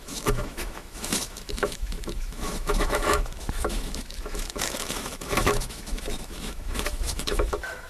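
Hanok chisel chopping out a mortise in a timber: a run of irregular wooden knocks, some in quick clusters, with the crunch and scrape of wood fibres being cut.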